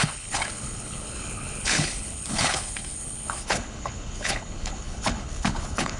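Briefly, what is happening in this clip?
Outdoor evening ambience: insects chirring as a steady high thin tone, with frogs.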